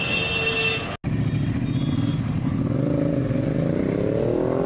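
A sport motorcycle's engine revs and pulls away, its pitch rising steadily over the last couple of seconds as it accelerates.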